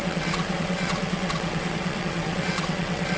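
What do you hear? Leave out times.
Steady low hum with a few faint clicks.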